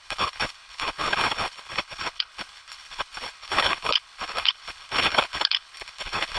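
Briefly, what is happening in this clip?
Sharp clicks of a computer mouse and keyboard as a spreadsheet formula is entered.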